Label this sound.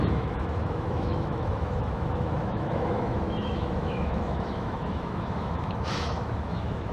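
wrench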